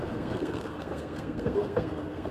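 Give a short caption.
Electric train running, with its pantograph arcing on ice-coated overhead wire: a dense crackling over the steady running noise and hum.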